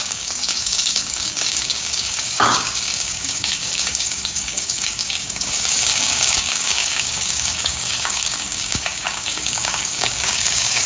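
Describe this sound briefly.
Hot oil sizzling in a kadai as curry leaves, garlic and chopped onion are fried, with a metal spatula stirring, scraping and knocking against the pan.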